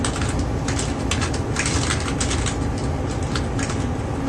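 Typing on a computer keyboard: a quick, irregular run of key clicks that thins out toward the end.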